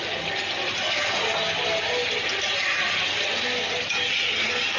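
A spatula stirring and scraping thick chicken curry in a kadhai, with the oil that has separated from the masala still sizzling. There is one sharp clink of the spatula against the pan about four seconds in.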